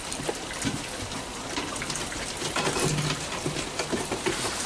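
Raccoons eating food scattered on a wooden deck: faint, scattered small clicks and ticks of chewing and of pieces being picked up, over a steady low hiss.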